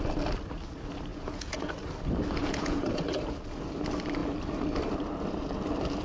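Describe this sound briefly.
Giant Fathom 2 hardtail mountain bike descending a dirt trail: tyres rolling over dirt and roots, with scattered knocks and rattles as the bike takes bumps. Under it runs a steady buzz from the rear hub freewheeling while coasting, and wind rumbles on the microphone.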